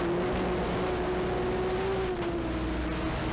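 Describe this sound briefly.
Small FPV racing quadcopter in flight, its 1806 motors and 5045 propellers buzzing at a steady pitch that wavers slightly with throttle, over a constant hiss.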